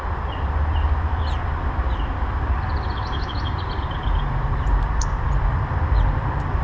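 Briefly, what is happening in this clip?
Small birds chirping.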